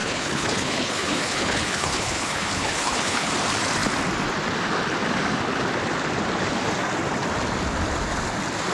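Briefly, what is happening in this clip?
Stream water rushing steadily at a shallow crossing, its tone shifting a few times along the way.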